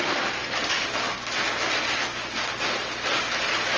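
Continuous crinkling and rustling of packaging and fabric as a pair of cotton twill shorts is unpacked and handled.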